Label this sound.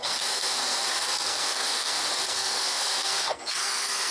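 cordless drill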